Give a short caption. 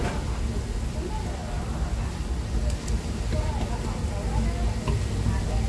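Cassava patties shallow-frying in a pan of oil, a steady faint sizzle, with a few light clicks of wooden chopsticks turning them.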